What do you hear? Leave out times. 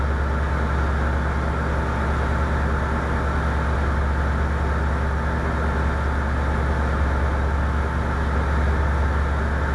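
An engine running at a steady speed: a constant low drone with several steady hum tones above it, unchanging throughout.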